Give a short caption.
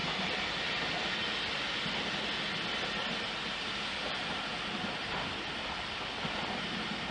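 A train of passenger coaches rolling past at steady speed: a continuous rumble and hiss of wheels on the rails.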